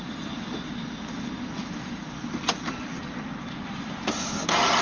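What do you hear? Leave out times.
Epson L385 inkjet printer switched on at its power button: scattered sharp clicks and ticks over a steady low hum.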